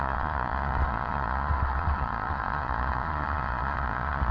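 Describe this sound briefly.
HO-scale model train running, heard from a camera riding on the flatcar it pushes: a steady rolling rumble of wheels on rail and drive hum, with irregular low thumps as the flatcar jostles.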